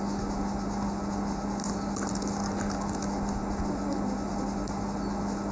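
A few scattered computer keyboard keystrokes and mouse clicks, short sharp ticks about one and a half seconds in and again near the end, over a steady low hum and hiss.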